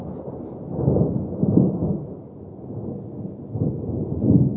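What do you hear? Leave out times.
Thunder.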